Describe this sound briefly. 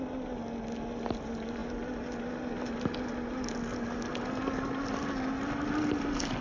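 Electric motor and geared drivetrain of a 1/10-scale Traxxas TRX-4 RC crawler whining steadily at one pitch as it climbs a dirt slope, the pitch wavering a little with load. A few sharp clicks and knocks sound over it.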